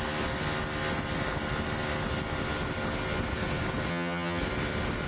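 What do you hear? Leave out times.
Motorboat engine running steadily at cruising speed, a constant drone with a steady hum in it, mixed with rushing water and wind on the microphone.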